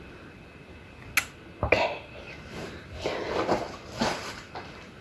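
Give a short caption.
Cardboard snack boxes being handled.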